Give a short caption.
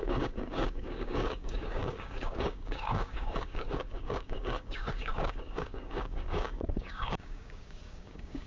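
Soft freezer frost being bitten and chewed close to a clip-on microphone: a dense run of irregular crunches and crackles, with some scraping.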